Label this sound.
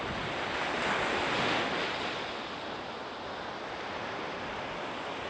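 ocean waves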